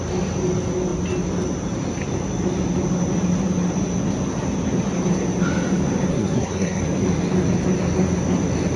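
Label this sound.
printing machine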